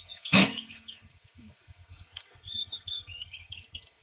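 Small birds chirping in short rising-and-falling notes, with one loud short knock about half a second in.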